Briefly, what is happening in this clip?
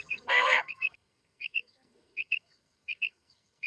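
Common quail calling.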